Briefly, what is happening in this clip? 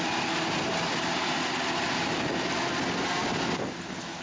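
Krone BiG X self-propelled forage harvester chopping maize and blowing it into a trailer, with the John Deere tractor pulling the trailer running alongside: a steady, heavy engine drone mixed with the rush of the chopped crop.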